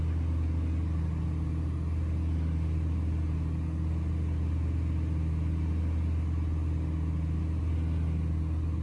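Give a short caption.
The twin piston engines and propellers of an Aero Commander L-26B droning steadily in cruise, heard inside the cockpit. A slow, regular pulsing runs through the drone.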